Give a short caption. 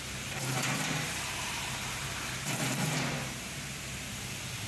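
Sliced bitter gourd and potato sizzling as they fry in a pan.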